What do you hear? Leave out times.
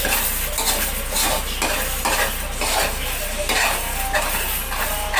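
Metal spatula stirring taro leaves in coconut milk in an aluminium wok, scraping and knocking against the pan in irregular strokes, over a steady sizzle from the simmering pan.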